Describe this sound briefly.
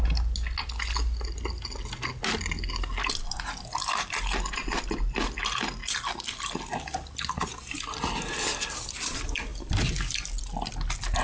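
Close-miked eating sounds: chewing and slurping spicy stir-fried ramen noodles, with many irregular wet mouth clicks and smacks.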